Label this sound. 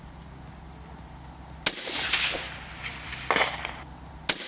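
rifle shot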